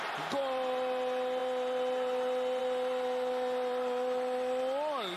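A Spanish-language football commentator's drawn-out goal call, one long shout held on a steady note for about four and a half seconds before it falls away near the end.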